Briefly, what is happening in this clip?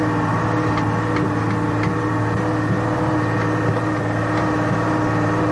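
A milk tanker lorry's diesel engine heard from inside the cab, running steadily at road speed.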